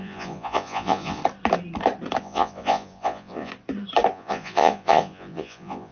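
Close-miked chewing of a salad with chicken: a quick run of clicking mouth sounds several a second, loudest about one and a half seconds in and again around three and a half to four and a half seconds in.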